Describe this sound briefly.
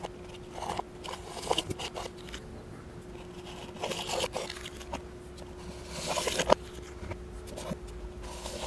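White blocks being slid and lifted away one at a time: several short, faint scraping and rustling sounds.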